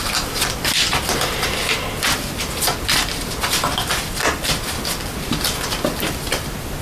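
A tarot deck being shuffled overhand, packets of cards dropped from one hand into the other: irregular light slaps and rustles of card on card, with a few sharper snaps.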